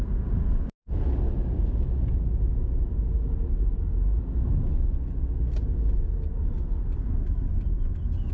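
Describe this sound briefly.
Steady low rumble of a car's engine and tyres on a wet road, heard from inside the cabin, with scattered faint ticks.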